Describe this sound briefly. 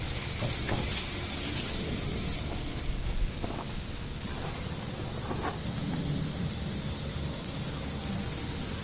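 Thick ribeye steaks sizzling as they sear on a grill over very hot coals, a steady hiss with a few sharp crackles.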